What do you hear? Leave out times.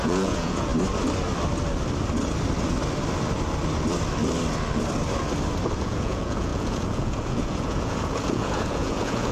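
Beta 300 two-stroke dirt bike engine running while being ridden.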